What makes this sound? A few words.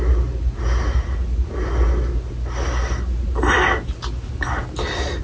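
breathing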